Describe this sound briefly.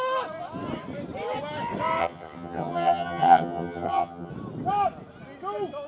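Voices shouting short calls one after another during open play in a football match, over the open-air noise of the ground.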